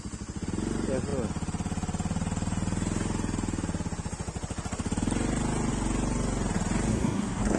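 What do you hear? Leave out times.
Motorcycle engine running at low revs with an even pulsing beat.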